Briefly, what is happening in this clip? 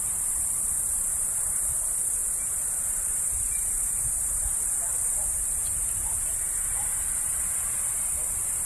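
Steady high-pitched chirring of crickets, unbroken throughout, over a steady low rumble.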